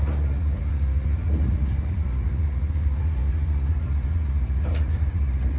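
Box truck's engine idling steadily, with a few short clanks from the truck's rear platform, the clearest about four and a half seconds in.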